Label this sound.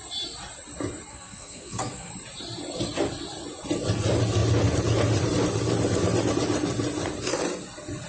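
sewing machine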